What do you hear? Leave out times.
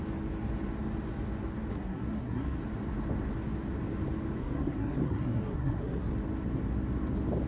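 Car engine running and tyre noise heard from inside the cabin while driving: a steady low hum with a drone of road noise.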